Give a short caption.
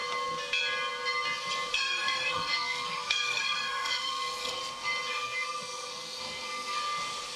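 Steam whistles of three lumber-company steam locomotives, a 2-8-2T rod engine and three-truck Climax and Heisler geared engines, blowing together. Several pitched whistles sound at once as a chord, with short repeated toots over held notes.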